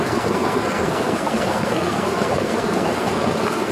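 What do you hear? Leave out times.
Water pouring from an arched stone outlet and splashing into a foaming pool below, a steady rush of falling and churning water.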